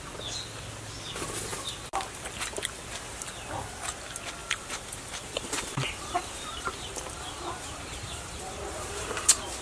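Chickens clucking in the background, with scattered light clicks of chopsticks against small glass bowls.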